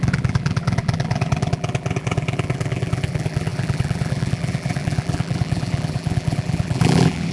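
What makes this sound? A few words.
motorcycle engine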